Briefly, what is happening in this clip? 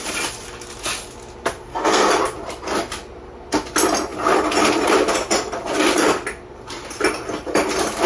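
Rummaging through hard plastic parts and objects on a desk: irregular clattering, knocking and shuffling as things are picked up, moved and set down.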